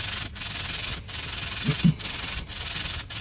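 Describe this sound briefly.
A brass pen tube rubbed back and forth by hand on a sheet of sandpaper.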